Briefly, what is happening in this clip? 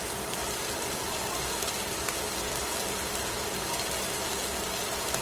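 Whole sardines sizzling on aluminium foil in a pan: a steady hiss dotted with frequent small crackles and pops of spitting fat and juices.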